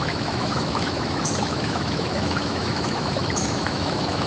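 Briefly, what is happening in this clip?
Steady background hiss with a faint high whine and low hum, and a few faint ticks here and there.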